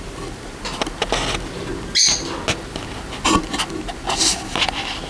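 Rosy-faced lovebirds in the nest: one brief, sharp, high-pitched chirp about two seconds in, among scattered soft clicks and rustling.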